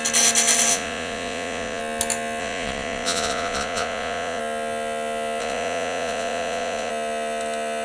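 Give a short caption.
Small electric motor running steadily on supercapacitors with a buzzing hum of several steady tones.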